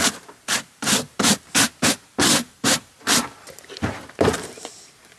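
A hand brushing snow off a wooden tabletop: about a dozen quick rubbing sweeps, roughly two or three a second, which stop about four and a half seconds in.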